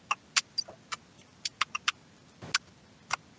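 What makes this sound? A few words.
clicks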